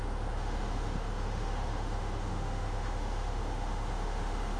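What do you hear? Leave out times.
Refuse truck's engine idling steadily.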